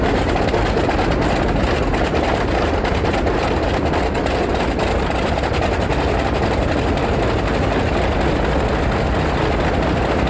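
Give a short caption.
Radial aircraft engine on a ground-run stand, running steadily with its propeller spinning: a loud, continuous engine and propeller drone.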